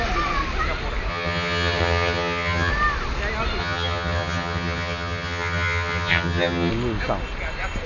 Renmin Road, Shanghai - street sound
Walk from the subway station near the old community near, Traffic Sound, Binaural recording, Zoom H6+ Soundman OKM II